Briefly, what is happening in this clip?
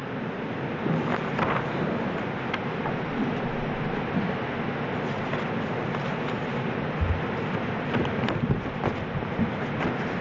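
Courtroom background noise: a steady hiss of room sound with faint, indistinct murmuring voices and a few short clicks and knocks.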